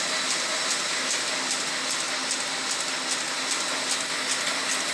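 Ryobi 582T sheet-fed offset printing press running, a steady mechanical whir with a regular ticking about two and a half times a second as it feeds paper.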